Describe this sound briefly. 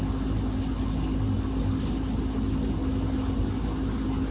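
Steady low mechanical hum of shop equipment, a constant drone with a fixed pitch over a low rumble.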